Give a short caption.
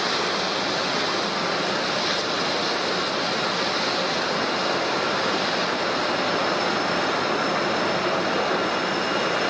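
Airliner jet engines running: a steady, even rushing noise with a faint high whine.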